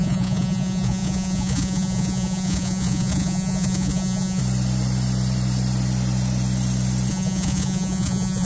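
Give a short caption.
Construction machinery engine running steadily at one speed, a low, even hum that does not change.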